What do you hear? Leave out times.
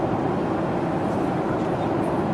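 Steady cabin noise of a jet airliner in flight, heard from inside the passenger cabin: an even rush of engine and airflow noise at a constant level.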